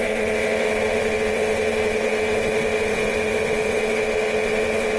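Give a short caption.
Radio-controlled Thunder Tiger model helicopter in an MD 369 scale body spooling up.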